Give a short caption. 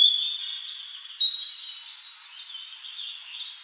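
Songbirds singing.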